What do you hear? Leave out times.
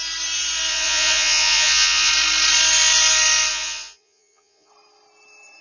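Dremel rotary tool with a small burr grinding through a clear yellow plastic window insert.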